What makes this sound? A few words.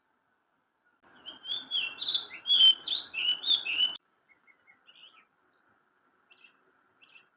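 bird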